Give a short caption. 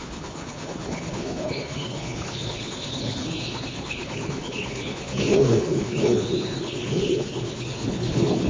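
Coloured pencil shading on paper.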